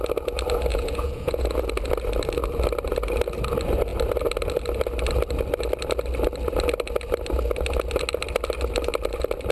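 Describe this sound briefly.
Mountain bike riding down a dirt trail, heard through a camera mounted on the bike: a steady, loud rumble and rattle of tyres on dirt, frame and camera vibration, and wind on the microphone.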